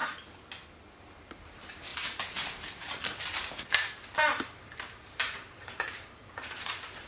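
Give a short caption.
Scottish terriers playing with their new toys on a hardwood floor.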